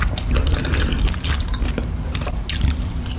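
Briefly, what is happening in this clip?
Close-miked chewing of a mouthful of kimchi fried rice: a stream of small wet mouth clicks and smacks, uneven and with no steady rhythm.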